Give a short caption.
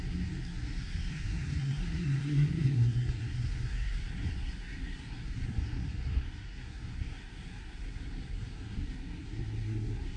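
Low vehicle engine rumble mixed with wind buffeting on the microphone.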